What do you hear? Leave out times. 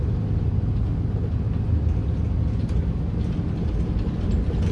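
A 2009 MAN NM 243 midibus heard from inside, its six-cylinder D 0836 diesel and ZF Ecomat automatic gearbox running with a steady rumble and scattered rattles.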